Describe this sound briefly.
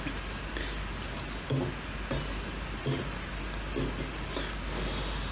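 Eating sounds close to the microphone: a man chewing chicken and rice, with about seven short wet mouth clicks and lip smacks spread through.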